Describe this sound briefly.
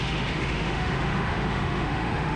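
Go-kart engine heard on board, its pitch climbing steadily along each straight and dropping away into the corners, again and again. Several short noisy bursts break in along the way.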